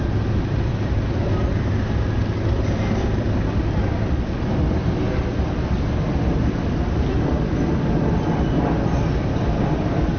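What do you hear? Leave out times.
Passenger ferry's engines running as the boat moves slowly past, a steady low hum over a broad rush of machinery and water noise.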